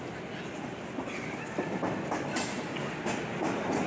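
Wrestling ring boards thudding under running feet: a quick run of thuds, about four a second, through the second half, over crowd chatter.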